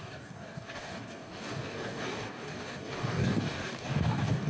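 Irregular dull knocks and clatter, bunched in the second half, from a length of PVC casing pipe being lowered into a borehole through a well-drilling rig.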